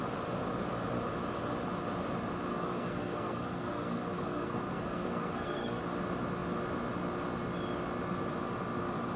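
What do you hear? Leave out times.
York package air conditioner running in cooling mode, its Copeland scroll compressor giving a steady hum that does not change, with a hard start kit fitted to the compressor.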